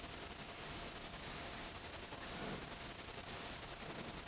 Unnamed Road, Aminteo, Ελλάδα - Night Recording
Record by : Alexandros Hadjitimotheou